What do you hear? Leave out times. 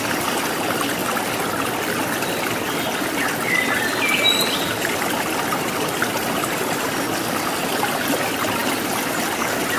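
Steady hiss of flowing water, like a stream or brook.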